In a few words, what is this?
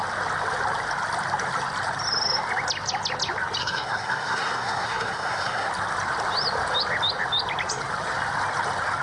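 birds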